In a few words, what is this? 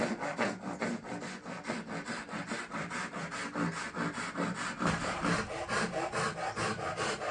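saw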